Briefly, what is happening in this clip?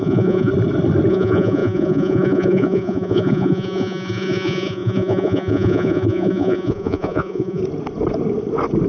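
Scuba diver breathing through a regulator underwater.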